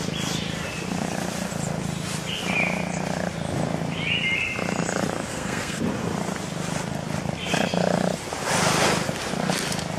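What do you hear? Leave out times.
Cat purring while being stroked by hand, a steady low rumble that swells and dips with each breath.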